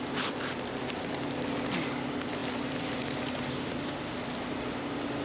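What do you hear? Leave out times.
Steady drone of an engine running the tanker trailer's hydraulic offload pump, with a constant low hum throughout.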